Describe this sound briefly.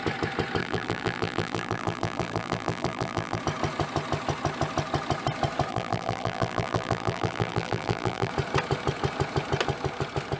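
1945 Lister D single-cylinder stationary engine running steadily, its firing beats coming at an even rhythm, while belt-driving a dynamo under the load of lit lamps.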